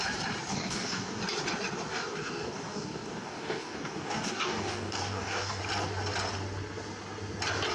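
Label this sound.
engine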